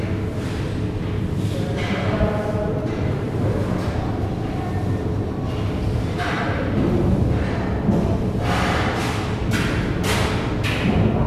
Stare Miasto, Kraków, Polska - Courtyard
Jagiellonian University's History of Art department's courtyard during a small maintenance.
Krakow, Poland, 31 July 2014